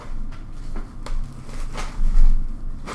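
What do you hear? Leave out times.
Cardboard boxes being handled: a shipping carton scraping and rustling as a boxed item is lifted out, with about five knocks and thuds as the box is set down on the counter.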